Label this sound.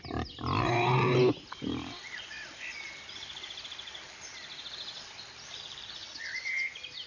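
wild boar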